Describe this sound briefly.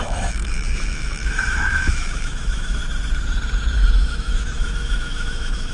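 A small fishing boat's motor running steadily under a low wind rumble.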